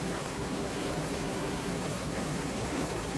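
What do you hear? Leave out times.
Rushing water of the Kotlovka, an underground river, in its collector tunnel: a loud, steady noise of flowing water with a constant low hum beneath it.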